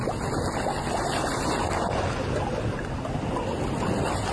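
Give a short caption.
Aquarium water bubbling and trickling, dotted with small pops.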